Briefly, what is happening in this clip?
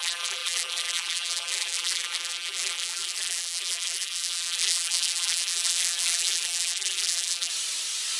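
Steady hissing whir of model trains running on a model railway layout, with a faint motor whine underneath.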